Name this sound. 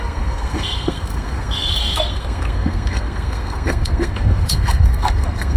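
horn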